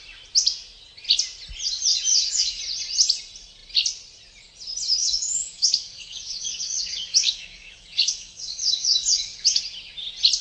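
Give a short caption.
Forest birds singing.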